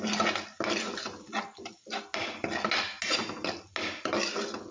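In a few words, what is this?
ladle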